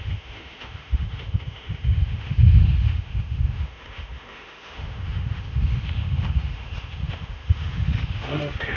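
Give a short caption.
Low rumbling noise on the microphone that comes and goes.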